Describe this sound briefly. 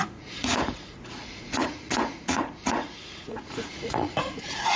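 Chef's knife chopping a red onion on a cutting board.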